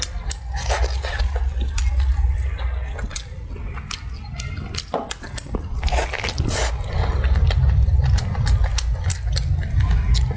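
Close-miked eating of braised pork leg: gloved hands pulling the meat apart, biting and chewing, with many sharp mouth clicks throughout.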